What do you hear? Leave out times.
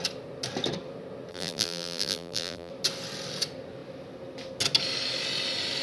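StorageTek SL48 tape library robot (picker) running through a test cycle, moving and handling tape cartridges: stretches of motor whirring broken by many sharp clicks and clacks, over a steady hum.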